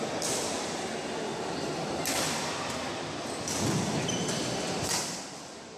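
Badminton singles rally: several sharp racket hits on a shuttlecock a second or two apart, over the steady background noise of a sports hall, with a dull thud of a footfall near the middle.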